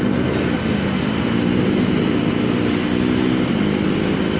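Steady low engine drone, with an even hum and no clear rises or falls.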